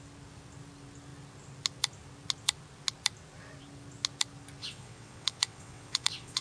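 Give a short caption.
Runs of sharp, irregular clicks, many in quick succession, over a steady low hum.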